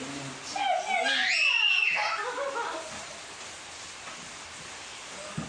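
Children's voices squealing and calling out during play, with a long high-pitched squeal about half a second in, then quieter for the last few seconds.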